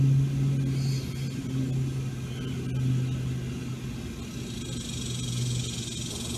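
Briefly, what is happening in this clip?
Outdoor background rumble.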